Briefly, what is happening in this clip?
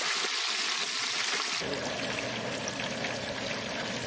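Hot oil in a turkey fryer pot bubbling and sizzling hard around a whole turkey, a dense steady hiss.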